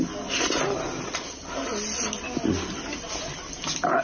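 Close-up mouth sounds of a man eating with his fingers: chewing and lip-smacking, with a few short hissy smacks or breaths and a click. Faint murmured voice runs underneath.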